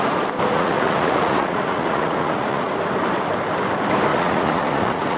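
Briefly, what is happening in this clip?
Shallow river rapids rushing steadily over rocks, a dense, even wash of fast water.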